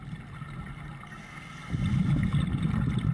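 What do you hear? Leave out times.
Scuba diver breathing through a regulator underwater: a hiss with a thin whistle on each breath in.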